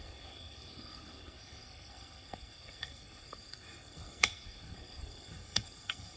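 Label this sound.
insects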